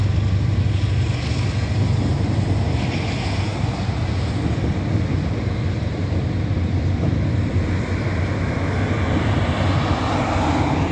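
CSX intermodal freight train rolling past, a steady rumble of its container cars on the rails, mixed with cars driving by close at hand.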